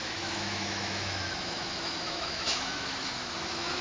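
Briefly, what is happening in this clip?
Heavy trucks' diesel engines running slowly through a sharp bend, a steady rumble with a wavering engine note over traffic noise.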